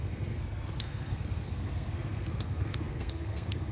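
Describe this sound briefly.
Small motorbike engine running close by over a steady low rumble of street-market noise, with scattered sharp clicks.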